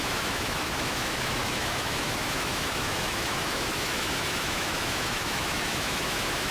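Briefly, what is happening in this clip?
Loud, steady static hiss with no change in level or pitch: the empty audio channel of an analog FPV video link, recorded through the video goggles' receiver.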